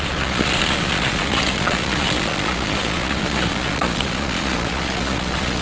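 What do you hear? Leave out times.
Steady hiss with a low, constant hum, the noise floor of an old VHS recording made outdoors.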